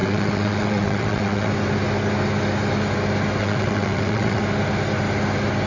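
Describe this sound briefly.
Truck-mounted borewell drilling rig running steadily: its engine and air compressor make a loud, even, deep hum with a hiss over it.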